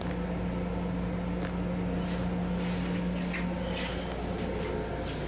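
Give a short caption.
Steady running hum of an M7 electric railcar heard inside its small restroom.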